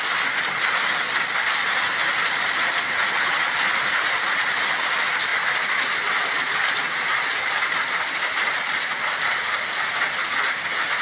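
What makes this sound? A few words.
rain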